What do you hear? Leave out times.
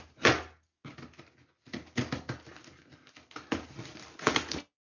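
Scissors blade pushed along the packing-tape seam of a cardboard box, slitting the tape open: scraping, ripping strokes in several spurts with brief pauses between.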